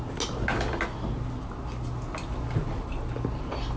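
Wet mouth smacks as sauce is sucked off the fingers, four sharp ones in the first second, then quieter chewing of a mouthful of seafood boil.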